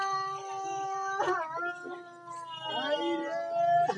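A performer's voice wailing in three long held notes, one after another, like a theatrical lament.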